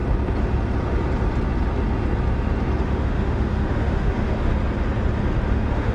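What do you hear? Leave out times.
Cessna 172R's four-cylinder Lycoming engine and propeller droning steadily, heard from inside the cabin, through the final approach and landing.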